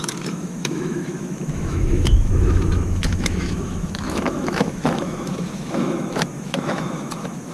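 Metal climbing gear clinking: carabiners and a spring-loaded camming device knocking together on a harness rack, with many scattered sharp clicks as a cam is taken off and placed in a rock crack. A low rumble comes in about one and a half seconds in and lasts about a second and a half.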